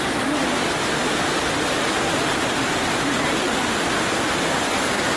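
Courtallam main waterfall: a large multi-tiered waterfall pouring down a rock face, a steady, unbroken rush of falling water.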